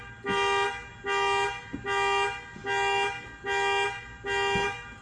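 Car alarm sounding the horn in a steady, even rhythm: a half-second honk a little more than once a second, over and over.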